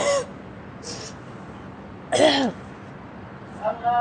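A woman retching over a bin: two loud gagging heaves with a falling pitch, about two seconds apart, with a short breathy gasp between them.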